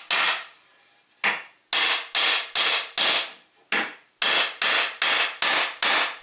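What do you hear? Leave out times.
Steel claw hammer striking a wooden block on the top rail of a pine frame, knocking the rail down onto its legs. About two dozen sharp wooden knocks: a few light taps first.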